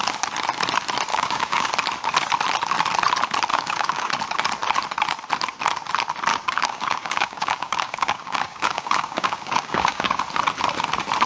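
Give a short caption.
Hooves of a group of Icelandic horses clip-clopping on a wet paved road.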